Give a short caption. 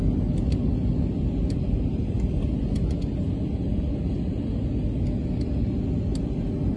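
Cabin noise of an Airbus A320-family jet rolling out on the runway just after touchdown: a loud, steady rumble of engines and wheels with a faint humming tone, slowly easing as the aircraft slows.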